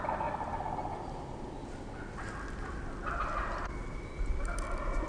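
Wild turkey gobbler gobbling from its roost close by, several gobbles in a row.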